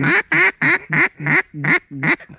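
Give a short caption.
Hunter's duck call blown in a run of about seven loud quacks.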